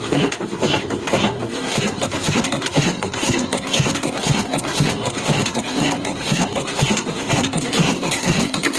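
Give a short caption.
Old Ruston Hornsby stationary diesel engine running steadily, with a fast, even mechanical clatter.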